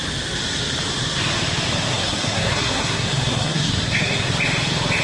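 Steady outdoor ambience with a low hum throughout. From about three and a half seconds in, an insect chirps in an even rhythm, about two short high chirps a second.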